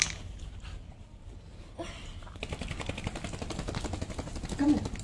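Towel rustling and crackling against a wet dog's fur, then a couple of seconds of rapid, even light ticks as the freshly bathed small dog gets up and moves about on the tile floor. A brief voice sound comes near the end.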